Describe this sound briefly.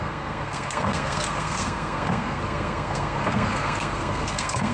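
John Deere tractor's engine running steadily under load while its brush cutter works through saplings.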